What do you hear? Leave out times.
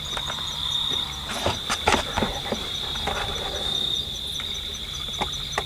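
Evening insect chorus: a steady high-pitched trill with a faster, evenly pulsing chirp above it, typical of crickets or katydids. A few light clicks and knocks break through.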